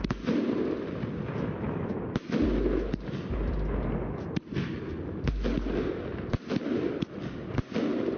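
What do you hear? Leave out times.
Consumer firework battery (Funke 'Funkenweiden' cake) firing in sequence.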